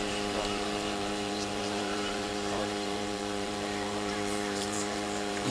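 Steady electrical mains hum from the live sound system: a buzzing drone made of many steady tones stacked one above the other, holding an even level throughout.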